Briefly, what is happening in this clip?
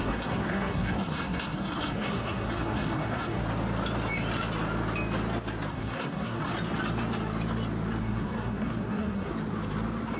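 Heavy diesel truck engine running steadily.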